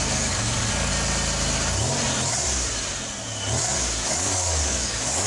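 Supercharged GM 3800 V6 engine in a Pontiac Fiero, running at a steady idle, then revved in several short throttle blips from about one and a half seconds in.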